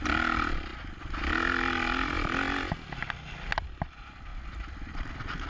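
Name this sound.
dirt bike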